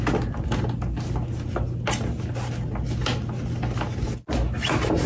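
Stiff paper shopping bag rustling and crinkling as hands reach in and lift out a cardboard gift box, with scattered small crackles and taps, over a faint low hum. The sound drops out briefly about four and a half seconds in.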